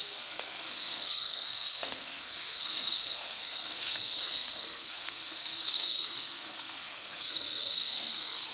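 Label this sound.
insects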